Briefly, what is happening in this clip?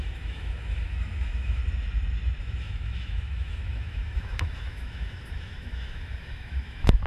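Steam-hauled passenger train of coaches behind LMS Princess Royal Pacific No. 46201 'Princess Elizabeth' running into a station.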